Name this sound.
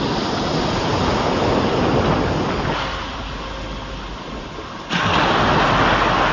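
ocean waves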